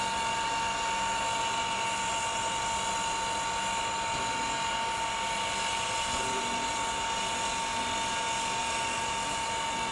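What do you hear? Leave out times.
Reading & Northern 425, a 4-6-2 Pacific steam locomotive, standing with its machinery giving a steady high whine over a hum, with a few light knocks.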